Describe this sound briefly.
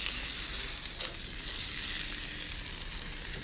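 Beef steak sizzling steadily in a frying pan over a fire.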